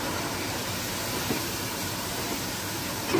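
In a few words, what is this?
frying masala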